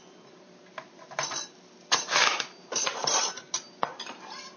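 Large kitchen knife cutting a whole apple in half on a cutting board: a string of short crunching slices through the fruit and knocks of the blade on the board.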